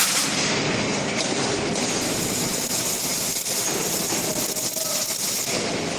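Steady loud mechanical rumble with clattering in a metal-fabrication workshop, set off by a sharp knock shortly after the start.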